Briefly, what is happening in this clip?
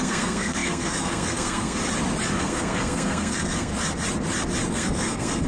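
A cloth rubbing back and forth on fabric car-seat upholstery, scrubbing a stain out.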